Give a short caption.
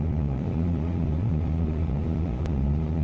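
Cabin noise inside a jet airliner during descent: a steady, loud low rumble of engines and airflow.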